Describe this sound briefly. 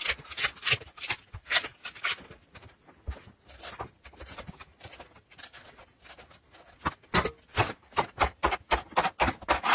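Chef's knife chopping and slicing artichoke on a plastic cutting board: rapid runs of sharp taps with short pauses between them.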